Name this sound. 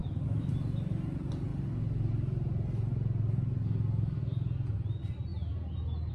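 engine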